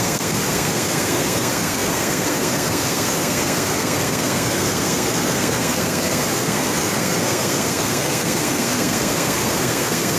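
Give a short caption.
Rushing water.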